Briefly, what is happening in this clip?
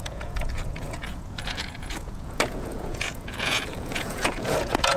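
Cheap longboard rolling on asphalt: a steady rumble of the wheels, with rattling and sharp clicks from the trucks and deck as the rider moves on the board.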